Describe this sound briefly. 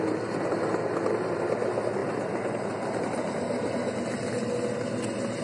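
Engine of a ride-on scale locomotive running steadily under way, with wheels rolling on the rails and scattered sharp clicks.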